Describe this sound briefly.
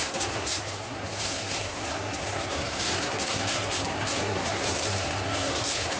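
Grouper pieces frying in a small pan of bubbling oil, sizzling with many small crackles over a steady low hum.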